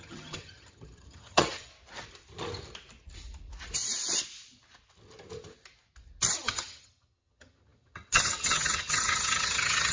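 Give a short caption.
Pneumatic impact wrench hammering on a heavy truck's front wheel lug nuts. It starts with a few short bursts.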